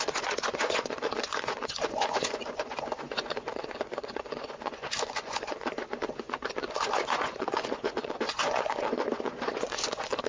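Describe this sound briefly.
Close-miked ASMR eating sounds: chewing and wet mouth smacks with many sharp, irregular clicks.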